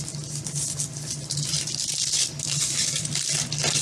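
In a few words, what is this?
foil wrapper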